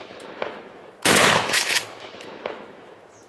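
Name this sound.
shotgun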